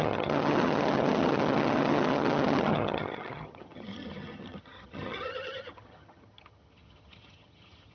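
Gatling gun firing one long rapid burst with a brief break early on, stopping about two and a half seconds in. About four and a half seconds in, a horse whinnies briefly.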